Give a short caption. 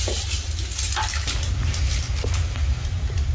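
Crinkly gold foil tinsel on a cat wand toy rustling and crackling in short, irregular rustles as kittens bat and pull at it, over a steady low hum.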